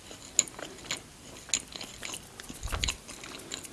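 Chewing and biting of an Orion Choco-Pie, a chocolate-coated sponge-and-marshmallow cake: many quick mouth clicks and smacks, with a low thump about three seconds in.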